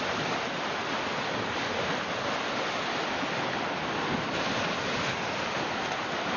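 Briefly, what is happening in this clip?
Ocean surf: small waves breaking and washing up a sandy beach in white foam, a steady, continuous rush of water.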